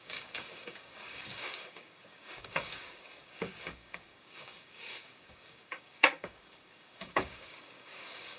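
Handling noise from an old car bucket seat being turned over on a cloth-covered bench: rustling of the cover and the cloth under it, with scattered knocks and clicks from the seat's metal frame, the two sharpest about a second apart near the end.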